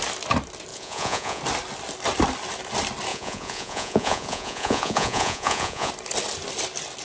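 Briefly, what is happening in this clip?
A hand in a plastic-bag glove working ground-beef meatloaf mixture in a metal loaf pan: irregular crinkling and rustling of the plastic with scattered light taps and knocks against the pan.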